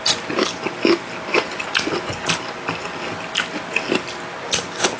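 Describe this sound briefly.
Close-miked eating sounds of two people eating steamed tilapia and rice by hand: scattered lip smacks, chewing and sticky mouth clicks. Under them runs a faint steady hum from an electric pan switched on nearby.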